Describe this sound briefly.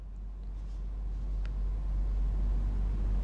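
A steady low hum that grows slightly louder.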